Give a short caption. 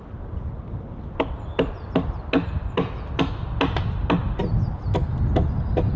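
Axe striking wood.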